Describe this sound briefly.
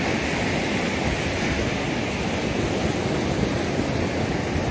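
Ocean surf breaking and washing up the beach in a steady rush.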